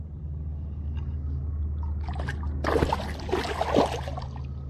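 A hooked spotted seatrout thrashing at the surface beside a small boat: a run of loud splashes about three to four seconds in, over a low steady hum.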